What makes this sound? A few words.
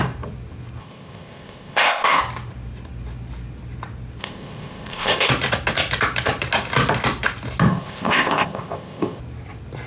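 playing cards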